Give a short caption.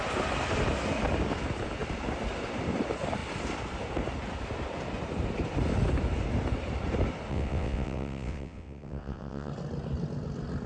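A Class 66 diesel locomotive passes hauling bulk wagons, its engine running over the clatter of wagon wheels on the rails. After a sudden break, a Class 37 diesel locomotive approaches and passes.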